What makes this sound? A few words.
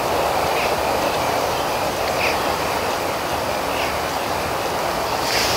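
outdoor ambience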